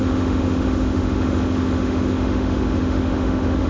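Enstrom helicopter in flight: engine and rotor running steadily, a constant drone with a strong hum and a rapid low beating from the blades.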